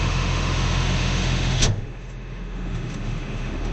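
McCormick tractor's diesel engine running steadily, heard through the open cab door. About two seconds in the cab door shuts with one sharp clunk, and the engine sound drops and turns muffled inside the closed cab.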